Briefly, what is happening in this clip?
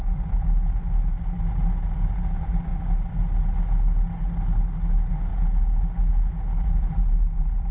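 A 2013 Toyota FJ Cruiser driving steadily on a snow-covered road, heard through a camera mounted on the outside of the vehicle: a heavy, even low rumble of engine, tyres and wind with a steady hum on top.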